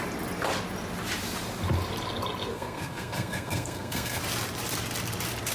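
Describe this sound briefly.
Wet raw pork slices being handled and rubbed by hand.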